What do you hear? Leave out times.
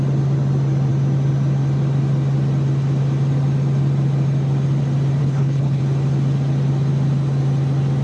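Light helicopter in cruising flight heard from inside the cabin: a steady low drone of engine and rotors that holds unchanged throughout.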